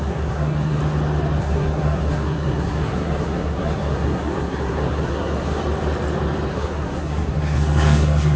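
D19E diesel-electric locomotive idling, a steady low engine drone that gets louder about eight seconds in.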